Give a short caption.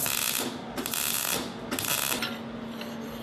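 MIG welder tacking steel holder brackets onto a steel pipe.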